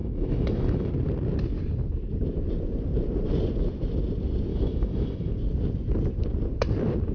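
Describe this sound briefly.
Wind buffeting the camera's microphone: a steady low rumble.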